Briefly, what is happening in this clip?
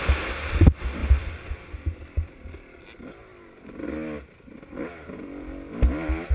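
Motocross dirt bike engine heard from the rider's helmet camera, revving up and down again and again through gear changes, with sharp knocks.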